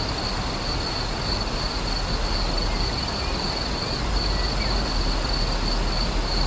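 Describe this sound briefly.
Shallow river flowing over stones, a steady rush, under a continuous high pulsing insect trill, with a few faint bird chirps.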